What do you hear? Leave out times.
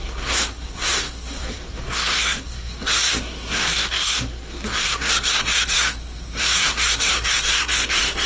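Paper towel rubbing back and forth over a freshly stained wooden tabletop, wiping back the excess oil-based stain along the grain.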